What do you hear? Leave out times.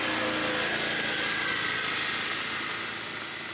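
Engine of a power tiller (two-wheel walking tractor) running steadily as it churns a flooded paddy field, with rain falling.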